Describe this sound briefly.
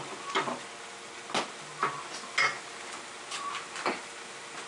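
Scattered light clicks and knocks of kitchen utensils, pots and dishes being handled, irregular and sparse.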